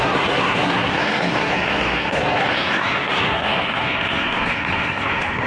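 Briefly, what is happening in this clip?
Audience applauding.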